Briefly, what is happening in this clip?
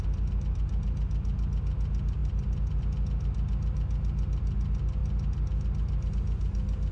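Diesel engine of a Tadano 180G-5 rough-terrain crane running steadily with a fast even pulse, heard from inside the operator's cab while the crane carries a concrete girder in a lift.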